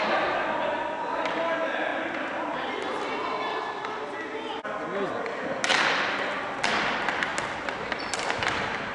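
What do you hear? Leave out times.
Ball hockey play in a gymnasium: sharp clacks and thuds of sticks and the ball on the hard floor and boards, repeated throughout and echoing in the hall, with players' indistinct shouts.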